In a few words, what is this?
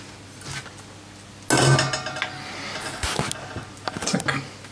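cooking pot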